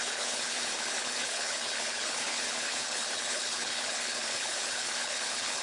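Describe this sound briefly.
Electric hand blender with a whisk attachment running steadily, whisking a liquid cake batter in a tall plastic beaker.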